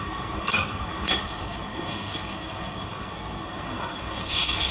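A metal spoon clinks twice against a glass mixing bowl, about half a second apart. Near the end comes a soft hiss as the spoon is scooped into a bag of sugar.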